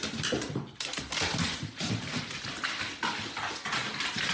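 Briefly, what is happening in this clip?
A dog's paws and claws clattering on hardwood stairs as it scrambles down the steps: a fast, uneven run of taps and knocks.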